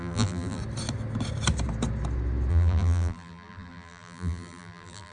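Small clicks and scrapes of a laptop cooling fan's plastic housing being handled and lifted out by hand, over a low steady hum. The hum stops abruptly about three seconds in, leaving near silence with a couple of soft ticks.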